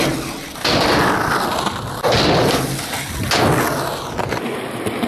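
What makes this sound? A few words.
skateboard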